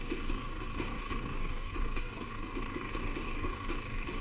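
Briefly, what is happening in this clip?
2020 KTM 300 XC-W TPI's single-cylinder two-stroke engine running steadily, with three short revs.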